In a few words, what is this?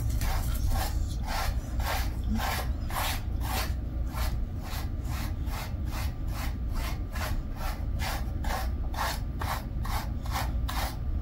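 pet brush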